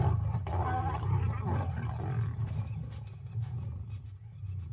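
Lions growling: a deep rumbling growl, loudest at the start and fading away over the next few seconds.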